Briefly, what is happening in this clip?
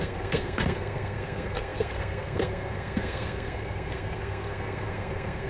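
Cardboard box being opened by hand: packing tape slit and pulled away and the flaps lifted, with a handful of sharp clicks and knocks of handling over a steady background hum.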